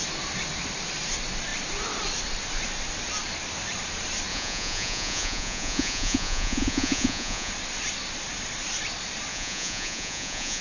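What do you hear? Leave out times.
Outdoor ambience around Japanese macaques: a steady low rumble.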